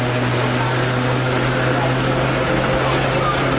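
Vintage New York City subway car in motion: a loud, even running noise with a steady low hum under it.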